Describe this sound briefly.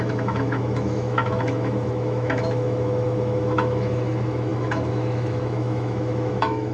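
Scattered light metal clicks and clinks from hand tools, a screwdriver and channel-lock pliers, working toilet tank bolts. They fall at irregular intervals over a steady low hum.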